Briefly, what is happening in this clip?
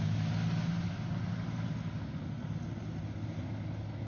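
BMP-1 tracked infantry fighting vehicle driving past, its UTD-20 V6 diesel engine running under load over the rumble of its tracks.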